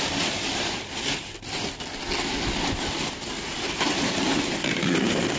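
Plastic grocery bags rustling and crinkling as vegetables are handled and pulled out of them, a steady run of crackly rustling.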